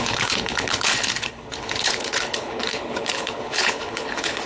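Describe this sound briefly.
Topps baseball card pack's foil wrapper crinkling loudly as it is torn open.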